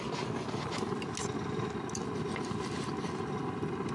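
Tongs and a knife clicking lightly a few times against steak on a wooden board, over a steady low rumbling hum.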